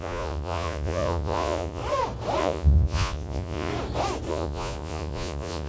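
Microfiber interior scrub mitt scrubbed back and forth over a plastic interior door panel wet with cleaner: a rhythmic rubbing, about two strokes a second, each stroke with a squeaky rise and fall in pitch. There is one louder swish about halfway through.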